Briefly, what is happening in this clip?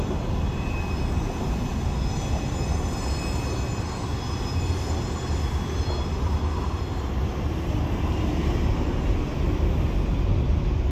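Freight train cars rolling past with a steady rumble of wheels on rail.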